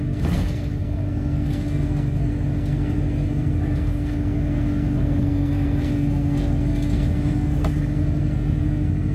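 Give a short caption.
Bus engine and road noise heard from inside the passenger saloon while the bus is under way.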